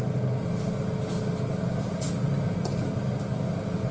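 Steady low electrical hum of a running kitchen appliance, with a few faint light clicks.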